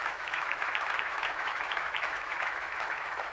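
Audience applauding, many hands clapping together, steady throughout.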